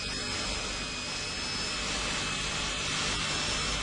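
Hand-held rotary grinder with a tungsten carbide grinding wheel running at speed against the steel cords of a radial truck tyre, a steady high-pitched whine over a harsh grinding hiss that cuts off abruptly at the end. The damaged, rusty cord area of the injury is being buzzed out to prepare it for a section repair.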